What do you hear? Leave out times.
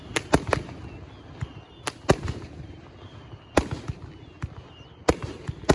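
Link Triad LT-K5502D 16-shot Nite Parachute firework cake going off: sharp launch thumps and bursting reports come one after another at uneven spacing.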